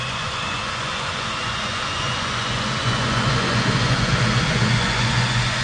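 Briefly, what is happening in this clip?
Jet engine running with a steady high whine over a dense hiss.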